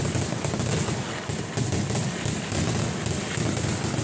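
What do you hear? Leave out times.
Kerala temple fireworks (vedikettu) finale: a dense, continuous barrage of firecrackers and fireworks bursts going off together.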